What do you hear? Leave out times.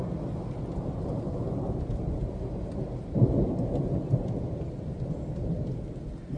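Thunder rumbling over steady rain.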